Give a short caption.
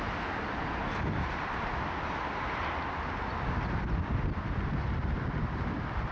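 Class 395 high-speed electric multiple unit pulling out of the platform, a steady rumble and rush of its running with no distinct tones, mixed with uneven low buffeting from wind on the microphone.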